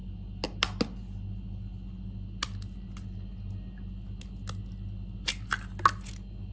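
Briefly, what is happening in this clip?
Eggs being cracked into a mixing bowl: scattered sharp taps of eggshell and two short crackling stretches as shells are pulled apart, over a steady low hum.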